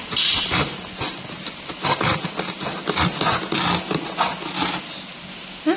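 Pieces of a toy parking-garage playset being handled and fitted together, with irregular clicks, taps and scrapes.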